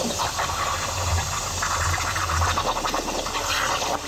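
Hypertherm Powermax65 plasma torch cutting 16-gauge sheet steel at 40 A on a CNC table: a loud, steady hiss of the cutting arc and air jet. It drops to a quieter hiss about four seconds in as the cut ends.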